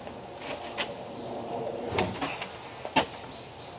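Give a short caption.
Wooden knocks and scraping as a log rafter pole is slid into place on a timber frame.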